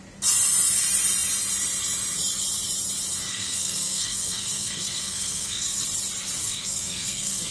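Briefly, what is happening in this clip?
Espresso machine steam wand hissing.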